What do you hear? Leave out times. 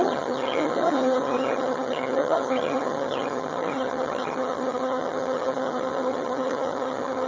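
A large swarm of honeybees buzzing in flight: a steady, dense hum, with single bees whining past the microphone every now and then.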